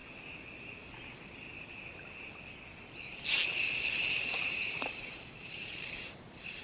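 Steady high-pitched insect chirring throughout. About three seconds in, a sharp swish as an ultralight spinning rod is cast, followed by line hissing off a Ryobi Ultra Power 1000 spinning reel, then softer on-and-off swishing as the reel is worked.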